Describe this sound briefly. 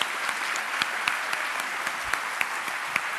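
A large audience applauding steadily, a dense patter of clapping with single louder claps standing out.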